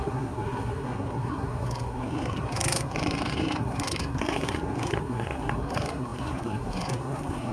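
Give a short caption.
Kitten purring steadily and contentedly, a continuous low rumble with a light crackle in it.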